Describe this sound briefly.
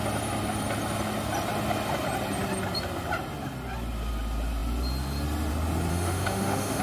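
Caterpillar D6R XL bulldozer's diesel engine running steadily as the machine pushes earth with its blade.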